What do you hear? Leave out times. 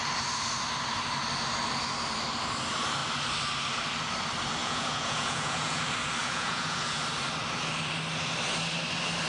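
Dassault Mirage 2000 fighter's single SNECMA M53 turbojet running at ground idle or taxi power: a steady jet roar with a high whine.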